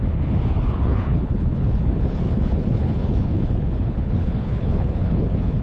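Steady wind and road rumble from a car driving, with wind buffeting the microphone, and a brief higher hiss about half a second in.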